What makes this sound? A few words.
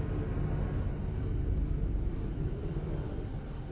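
rumble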